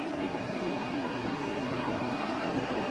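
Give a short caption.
DB ICE train pulling out of the station.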